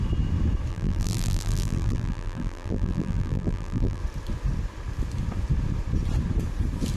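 Rayon kurti gown being handled and unfolded on a table: fabric rustling over a steady low rumble on the microphone, with a short swish about one and a half seconds in.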